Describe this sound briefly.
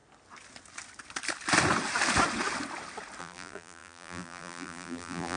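Dogs, a springer spaniel and a golden retriever, splashing through a shallow stream and muddy water in several separate bursts, with quieter trickling water in between.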